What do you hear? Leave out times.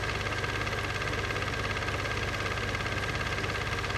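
A steady, unchanging hum with hiss, with no distinct events.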